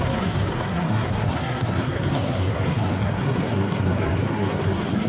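Steady low rumble of distant engines, with an even hiss over it.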